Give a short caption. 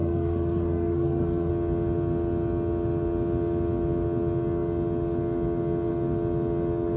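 Steady drone of a Boeing 717's rear-mounted Rolls-Royce BR715 turbofans heard inside the cabin in flight: low rumble and air noise under two strong steady engine tones.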